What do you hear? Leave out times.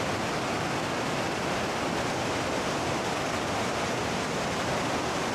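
Steady, unbroken rush of Shirahige Falls, white water cascading over rocks into a fast river.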